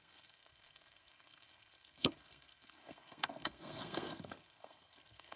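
Coiled plastic air hose and brass chuck fittings being handled on a plastic folding table: one sharp knock about two seconds in, then a second or two of rustling and sliding as the hose coils are moved.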